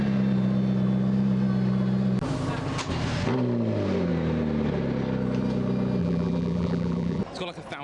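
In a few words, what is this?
car engine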